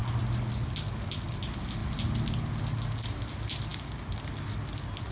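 Monsoon rain falling steadily, with many close drips and taps of water, over a low steady rumble.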